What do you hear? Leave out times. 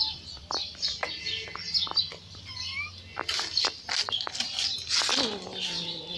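A domestic cat meowing over and over in short arching calls.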